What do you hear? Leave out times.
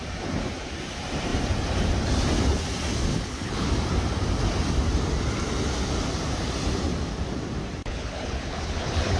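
Atlantic surf breaking and washing onto a beach, swelling and easing, with wind buffeting the microphone in a steady low rumble.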